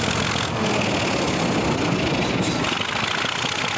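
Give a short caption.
British Rail Class 37 diesel locomotive's English Electric V12 engine working hard under power, mixed with rail noise and wind through the open window.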